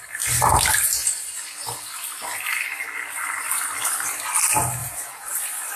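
Raw chicken pieces dropped into warm cooking oil in a nonstick karahi: a few soft thuds as they land, over a light hiss of sizzling oil.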